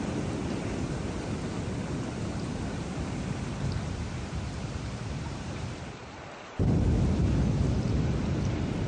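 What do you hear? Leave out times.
Heavy rain with low, rolling thunder. The rumble fades.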